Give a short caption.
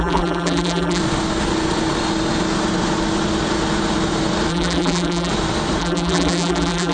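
Steady, continuous noise of a running asphalt plant's machinery.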